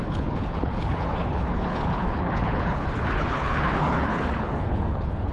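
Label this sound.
wind noise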